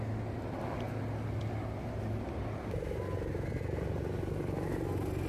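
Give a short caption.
Military helicopters flying overhead in formation.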